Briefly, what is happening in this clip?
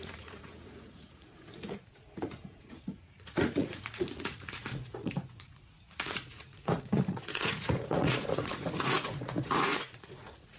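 Plastic packaging and bubble wrap crinkling and rustling as small still parts are unpacked, with a few sharp knocks of parts being set down on the workbench.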